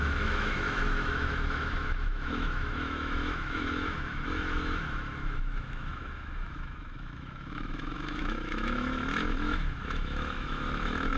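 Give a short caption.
Motocross bikes on track: dirt-bike engines revving, their pitch rising and falling again and again, with several engines overlapping at times.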